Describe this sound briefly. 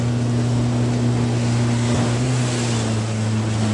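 Outboard jet motor driving a jon boat upriver. It runs steadily.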